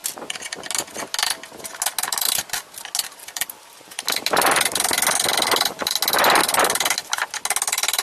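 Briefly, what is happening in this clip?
Hammer tapping a small steel flat bar, driving it under old wood veneer to chip and pry it off a desk top, with quick, irregular metal-on-metal taps and the cracking and scraping of veneer.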